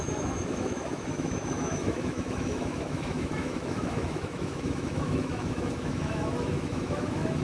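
Steady low rumble of a boat's engine running under way across the harbour, mixed with the rush of choppy water.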